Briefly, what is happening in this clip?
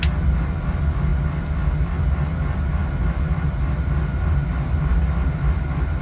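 Oil-fired boiler's burner firing: a steady low rumble of the flame and burner blower.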